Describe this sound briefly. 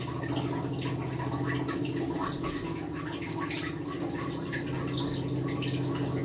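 Steady low hum with faint soft squishing and small clicks as hands pinch off and roll ground chicken cutlet mixture into balls on a steel plate.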